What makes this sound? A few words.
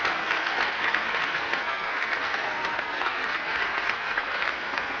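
audience applause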